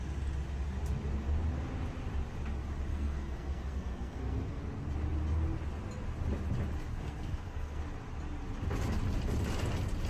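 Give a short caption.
Inside a city town bus: a steady low engine rumble, with a drivetrain whine that rises in pitch each time the bus pulls away and accelerates, several times over.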